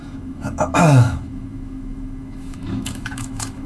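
A man's short sigh, falling in pitch, about a second in, then light crinkles and clicks of a clear plastic card sleeve being handled near the end, over a faint steady hum.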